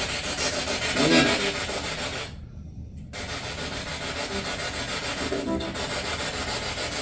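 Spirit box in SB7 mode sweeping rapidly through radio stations, giving a continuous choppy hiss of radio static. It cuts out briefly about two and a half seconds in.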